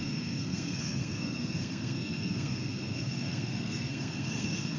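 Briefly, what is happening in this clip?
Outdoor ambience: insects holding a steady high-pitched drone, over a low steady rumble.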